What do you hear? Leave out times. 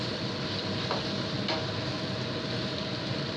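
Chicken curry in coconut milk simmering in a wok with a steady sizzling hiss, stirred with a wooden spatula.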